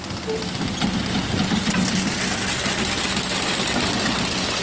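Kobelco hydraulic excavator's diesel engine running steadily as the machine works its boom and arm, the engine sound swelling under load between about one and three seconds in.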